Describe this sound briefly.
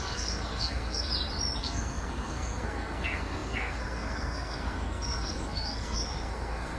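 Small birds chirping in short high calls scattered throughout, over steady outdoor background noise.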